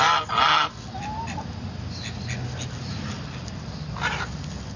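Domestic goose honking: two loud honks in quick succession near the start, then a single weaker honk about four seconds in.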